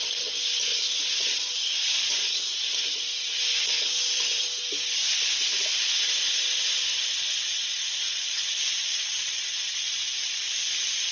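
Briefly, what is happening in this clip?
Potato wedges frying in hot oil in a large kadai: a loud, steady sizzle, with a metal spatula scraping and knocking against the pan as they are stirred.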